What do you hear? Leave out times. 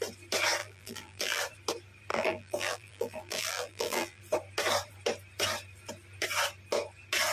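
Metal spatula scraping and pressing khoa around a metal kadhai, working the hard khoa soft.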